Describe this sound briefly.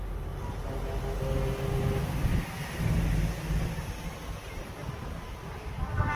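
Truck air horns.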